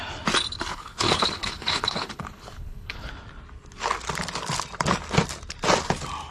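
Lure-fishing tackle being handled and sorted: small hard items and boxes clinking and clattering in irregular bursts, with a brief lull in the middle.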